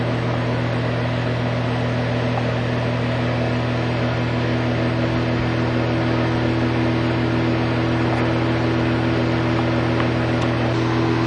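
Steady electrical hum with a constant hiss over it, unchanging throughout.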